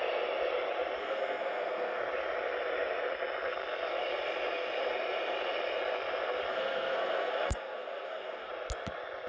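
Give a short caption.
Steady hiss of static from a weather radio receiver with no broadcast voice.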